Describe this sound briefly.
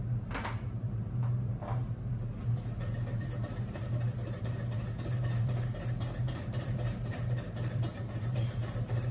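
Steady low hum of commercial kitchen machinery.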